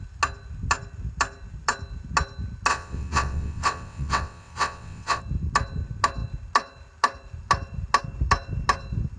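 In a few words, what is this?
metal taps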